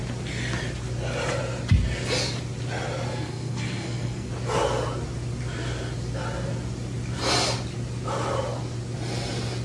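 A man breathing hard after a set of burpees, loud breaths coming about every second or so. A single sharp thump about one and a half seconds in.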